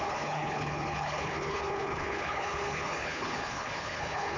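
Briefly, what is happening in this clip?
Bobcat 463 skid-steer loader's small diesel engine running steadily as the machine drives a bucketful of gravel, its note shifting slightly now and then.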